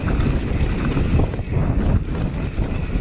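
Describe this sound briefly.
Wind rushing over an action camera's microphone during a fast mountain-bike descent, mixed with the rumble of knobby tyres over dirt and rock and short rattles from the bike.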